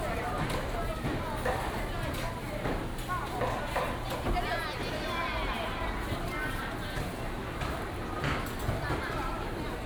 Nanping Rd., Taoyuan Dist., Taoyuan City - Walking in the traditional market
Traffic sound, Walking in the traditional market
17 November 2016, ~16:00